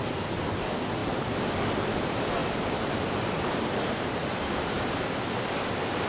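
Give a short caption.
Ocean surf breaking and washing over rocks and sand: a loud, steady rush with no pauses.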